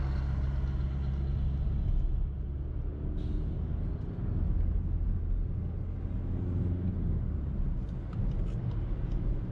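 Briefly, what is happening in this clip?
Steady low engine and road rumble inside a Volkswagen Polo in city traffic.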